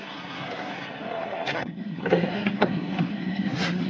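Steady low engine and road rumble of a 1959 Cadillac, heard from inside its cabin and growing slightly louder. A man briefly says "oui, oui" about two seconds in.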